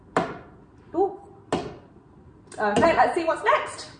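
A woman's voice: a few short separate sounds early on, then about a second of speech near the end.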